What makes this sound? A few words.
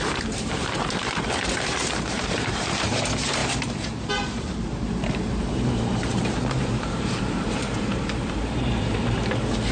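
paper bag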